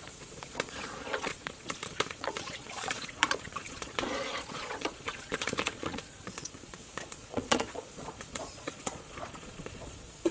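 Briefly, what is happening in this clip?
Pork bones tipped into a pot of soup and worked with a metal ladle: scattered clicks, knocks and splashes.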